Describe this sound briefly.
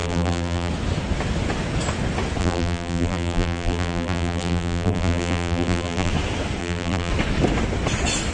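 Freight train of railway tank cars rolling past, a steady rumble of wheels on the rails, with a few brief sharp clicks.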